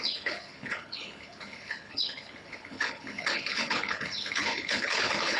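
A sewing machine stitching a sleeve seam, its needle mechanism ticking. The ticking is slow and scattered at first, then fast and even from about halfway, quickest and loudest near the end.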